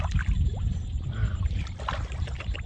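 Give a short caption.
Shallow water sloshing and splashing as hands dig and scoop through soft mud, with scattered short clicks and splats over a steady low rumble.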